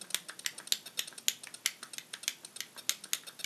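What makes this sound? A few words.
clicking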